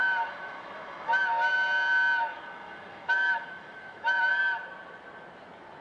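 A multi-note train whistle blowing a series of blasts. A long blast ends just after the start, then come a short blast and a long one, another short blast, and a last blast of about half a second.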